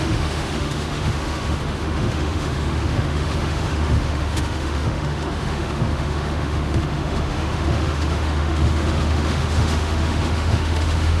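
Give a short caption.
Rain falling on a moving car, over the steady low hum of the engine and tyres on a wet road, heard from inside the cabin.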